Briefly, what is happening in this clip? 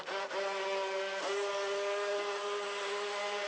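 Radio Ranger RC fishing boat's motor whining steadily at a high pitch under throttle.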